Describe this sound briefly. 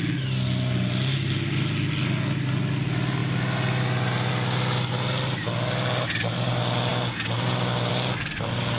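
Diesel tractor engines running hard under full load while pulling ploughs at speed, starting with a John Deere 4240's six-cylinder turbo diesel.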